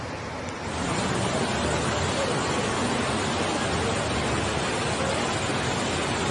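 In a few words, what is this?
rain and floodwater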